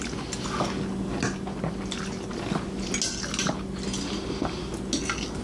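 Forks clinking and scraping on ceramic dinner plates, scattered irregular clicks, a few sharper ones standing out.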